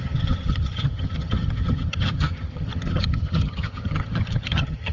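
Loud rumbling handling noise from a hand-held camera being rubbed and bumped, mixed with many small crackles and snaps of twigs and leaves as someone pushes through dense willow scrub.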